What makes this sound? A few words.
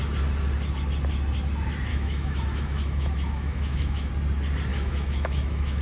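squirrel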